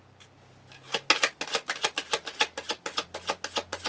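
Tarot cards being shuffled by hand: a rapid, even run of dry clicks, about eight a second, starting about a second in.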